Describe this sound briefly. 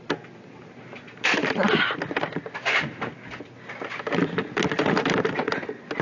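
Fabric rustling and knocks from a handheld phone camera being moved about among blankets and bedding.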